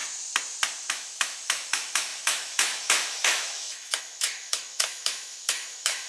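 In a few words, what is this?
hammer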